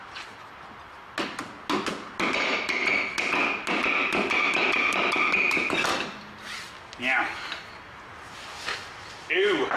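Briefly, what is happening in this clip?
A run of sharp metallic knocks and rattles as a steel van wheel is worked loose and lifted off its hub.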